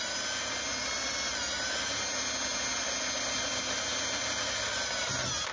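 Cordless drill running slowly and steadily, its bit cutting into the soft metal case of a Hydro-Gear EZT 2200 transmission. It stops shortly before the end as the bit breaks through into the oil.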